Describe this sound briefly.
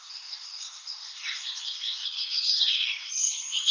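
Songbirds singing in bursts of chirps and rapid trills, several phrases overlapping at times, with quieter stretches between the bursts.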